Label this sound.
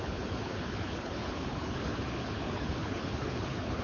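waterfall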